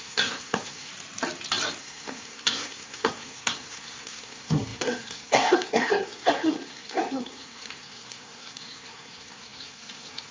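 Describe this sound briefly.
Hot oil sizzling in a steel wok while a metal spatula scrapes and taps against the pan.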